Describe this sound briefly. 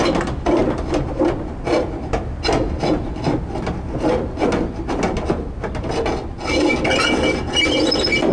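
Tubing and wires being pulled hand over hand out through the wingtip of a Cessna 172's aluminium wing, rubbing and scraping inside the wing in repeated short rasps.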